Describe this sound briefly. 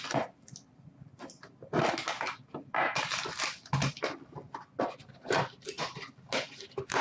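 Foil-wrapped hockey card pack torn open and its wrapper crinkled, after a cardboard card box is slit open, heard as a string of short, sharp crackles and taps.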